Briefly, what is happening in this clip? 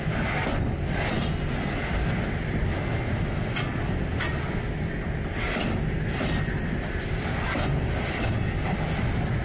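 Loaded container flat wagons of a freight train rolling past over a level crossing.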